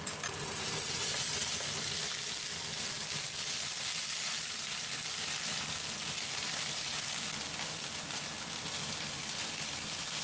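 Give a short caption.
Oil in a nonstick frying pan on a gas burner.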